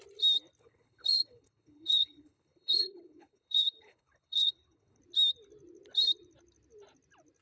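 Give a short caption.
Grey francolin calling.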